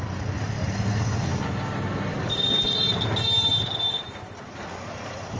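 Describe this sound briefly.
Auto-rickshaw engine running as the rickshaw drives through a busy street.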